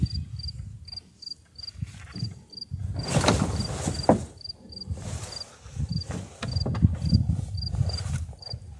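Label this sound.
cricket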